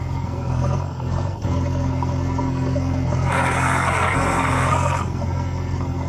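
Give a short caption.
Dubbed-in heavy-machine engine sound running steadily.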